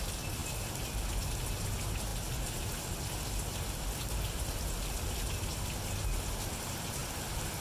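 Steady rain falling on grass and pavement: an even hiss with scattered drop ticks, over a low rumble.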